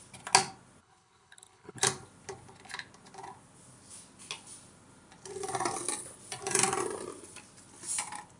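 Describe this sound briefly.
Small toy warships and a toy tank being handled on a tabletop: a run of light clacks and knocks as they are set down and bumped together.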